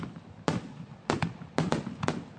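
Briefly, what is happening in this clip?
Aerial firework shells bursting in quick succession.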